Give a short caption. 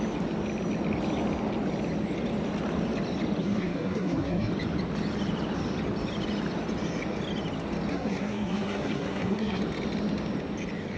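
Large container ship passing close: steady rushing and churning of water from its bow wave, over a low steady drone from the ship.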